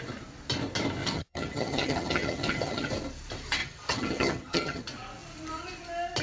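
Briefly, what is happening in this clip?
Steel wok ladle clanking and scraping against a wok while food is stir-fried over a gas flame, over a continuous sizzle.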